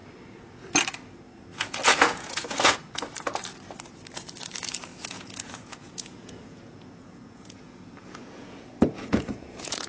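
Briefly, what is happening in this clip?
Thin clear plastic bags crinkling as geocoins are handled in them, in two spells of crackling with a few sharp clicks.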